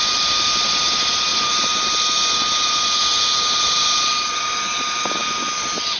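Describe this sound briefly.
Handheld hair dryer running, blowing air with a steady high motor whine.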